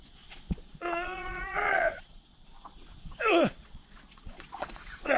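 A man groaning and grunting with effort as he heaves himself up from lying back on a paddleboard: a held groan, then a short falling grunt, then a loud breathy groan near the end. A short knock comes about half a second in.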